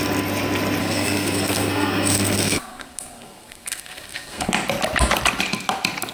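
Chopsticks whisking egg yolks in a ceramic bowl: a quick, uneven run of sharp clicks as the sticks strike the bowl, starting about halfway through. Before that there is only a faint steady hiss.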